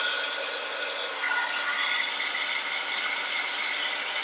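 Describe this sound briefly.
American Crafts Zap craft heat tool blowing hot air in a steady whir, heat-setting the ink on a stamped envelope.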